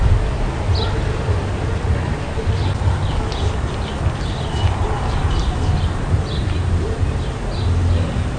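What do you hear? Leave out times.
Scattered short, high bird chirps over a steady low rumble.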